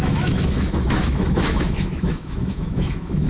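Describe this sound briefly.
Tram running, heard from inside the car: a heavy rumble of the wheels and motors with loose rattling.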